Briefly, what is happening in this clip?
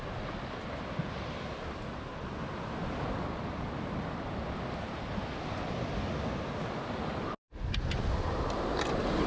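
Surf breaking and washing up on a sandy beach, with wind on the microphone.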